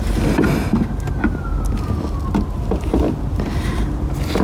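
A flat-blade screwdriver prying at the air-filter box's peg in its dried rubber mount: scattered small clicks and knocks of metal on plastic and rubber, about half a dozen. A faint thin whine falls slowly in pitch in the background about a second in.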